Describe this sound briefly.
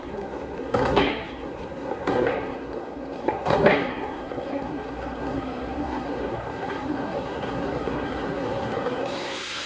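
A road bike drivetrain turned by hand on a workstand: a Shimano Dura-Ace chain running over the chainring and rear cassette with a steady whir.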